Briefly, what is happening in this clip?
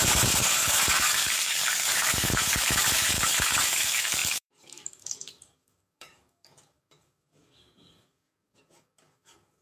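A metal spatula stirring and tapping in an iron kadai, with scattered sharp clicks over a steady low hum.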